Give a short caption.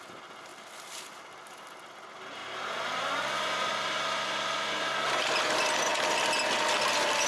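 Tractor engine running quietly at idle.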